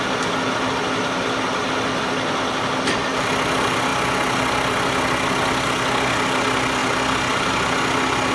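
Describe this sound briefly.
Manual milling machine running.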